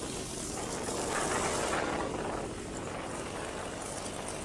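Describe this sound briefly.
Motorcycle riding sound: wind rushing over the microphone, with the running engine of a 1974 Triumph Trophy 500 parallel twin underneath.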